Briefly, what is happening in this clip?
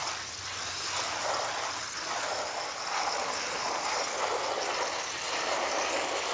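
Water spraying steadily from a hose watering wand onto plastic trays of seedlings.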